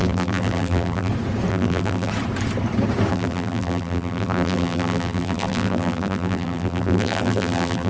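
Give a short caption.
A small boat's engine running steadily at low speed, with wind gusting on the microphone and water splashing.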